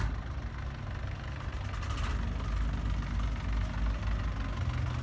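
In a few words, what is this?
boat engine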